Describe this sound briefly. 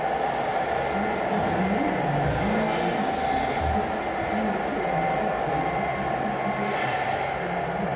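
Steady whirr of a radio-controlled scale Land Rover Defender crawler's electric motor and gears as it creeps over a metal truss bridge, under a low murmur of voices.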